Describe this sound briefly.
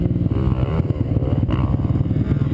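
Suzuki LT-Z250 quad's four-stroke single-cylinder engine running hard, heard close up, its revs rising and falling a few times as the machine is ridden.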